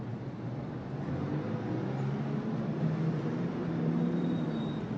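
City street traffic noise, with a vehicle engine running low and steady that grows louder from about a second in.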